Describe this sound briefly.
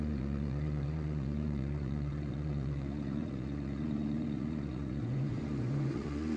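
Honda Civic four-cylinder engine in a home-built supercar, heard through a custom dual exhaust made from superbike exhaust pipe. It starts and idles steadily.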